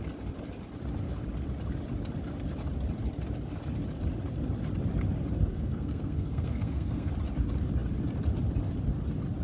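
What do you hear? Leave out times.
Thunderstorm.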